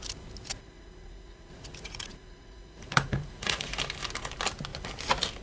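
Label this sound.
plastic bag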